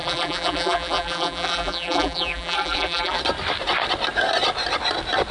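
Slotted metal spatula scraping around the inside edge of an aluminium kadai, loosening a thick chana dal batter cake from the pan so the oil can run underneath: a string of short, faint scratchy strokes.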